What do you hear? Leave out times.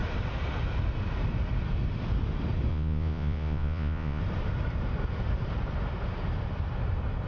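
A freight train of empty oil tank cars rolling away along the tracks, a loud, steady noise that keeps up without fading.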